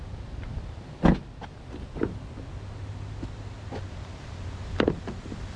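A pickup's rear passenger door shut with a solid thump about a second in, then lighter clicks and a sharp snap near the end from the fuel filler door being handled, over a steady low hum.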